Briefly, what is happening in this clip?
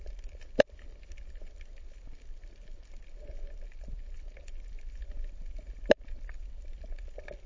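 Underwater sound heard through a GoPro HD Hero 3's waterproof housing: a steady, muffled low rumble of moving water with irregular gurgles and a few sharp clicks.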